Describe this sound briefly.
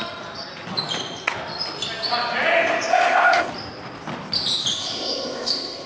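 Live basketball game sounds in a gymnasium: the ball bouncing on the hardwood court, with short sharp knocks and players calling out indistinctly, all echoing in the large hall.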